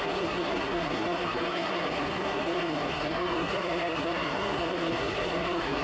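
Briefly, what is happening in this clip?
Metal lathe starting up: a clunk.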